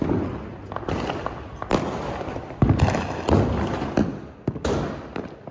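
Firecrackers going off: a rapid, uneven series of sharp bangs and crackling pops that starts suddenly, with the loudest crack about three seconds in.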